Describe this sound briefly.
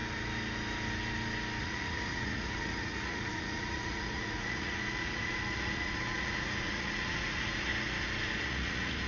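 ATV engine running at a steady pace while riding along a rocky dirt trail, a constant drone that barely changes in pitch.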